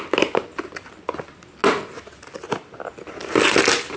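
Hands working a cardboard advent-calendar door and pulling out a plastic-wrapped herbal tea sachet: scattered light taps and clicks, one sharp click about one and a half seconds in, and a burst of crinkling near the end.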